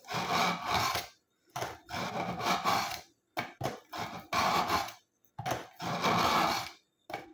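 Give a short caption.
A kitchen knife blade drawn again and again through the medium-grit slot of a BAUM ZINDECH ZRT-400 manual pull-through sharpener.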